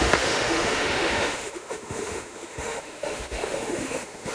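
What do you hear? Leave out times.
Shallow creek water sloshing and splashing as a creek chub is swished through it by hand.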